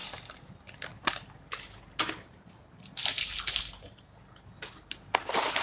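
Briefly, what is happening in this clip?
Water in a pot of macaroni on the stove.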